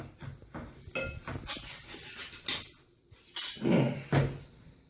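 Metal can of luncheon loaf being handled and opened on a table: a run of small clicks and scrapes with a couple of brief metallic clinks about a second in, and a louder, lower sound about four seconds in.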